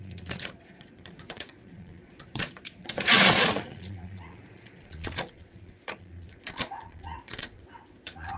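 Light, irregular clicks of metal knitting-machine needles and a hand transfer tool against the needle bed as stitches are lifted off and crossed by hand to form a cable, with a brief louder scrape about three seconds in.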